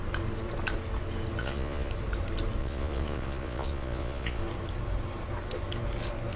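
Wet slurping and chewing of noodle soup, with scattered small clicks from spoons and chopsticks, over a steady low hum.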